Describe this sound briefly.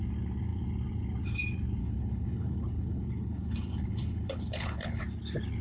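A machine hums steadily underneath while small metal parts of a clutch booster piston are handled, with light clicks.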